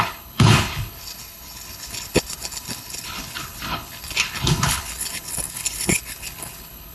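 Handling noises: a sharp knock about half a second in, soft rubbing a few seconds later, and a second, duller knock near the five-second mark.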